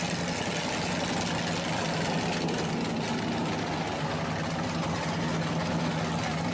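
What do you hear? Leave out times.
A hood-scooped Pontiac drag car's engine idling steadily as the car rolls slowly away through the pits.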